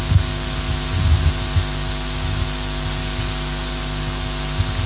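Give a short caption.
Steady electrical hum from the microphone and sound system, with irregular low bumps and thuds of a handheld microphone being handled and set on a wooden lectern.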